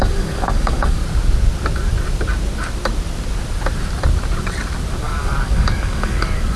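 Wind rumbling on the microphone, with scattered light ticks and clicks, several in quick succession about half a second in.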